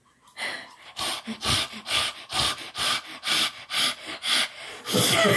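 Pomeranians panting, out of breath from running a chase game: short breathy pants about twice a second, starting after a moment of quiet, with a louder breathy burst near the end.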